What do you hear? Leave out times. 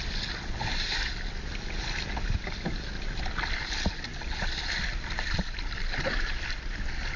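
Choppy seawater splashing and sloshing against a sea kayak as it is paddled, with a steady low rumble of wind on the microphone.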